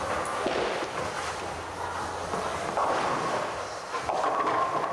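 Bowling alley noise: bowling balls rolling down the lanes and pins crashing, with a few sharp knocks about half a second in, around three seconds and after four seconds.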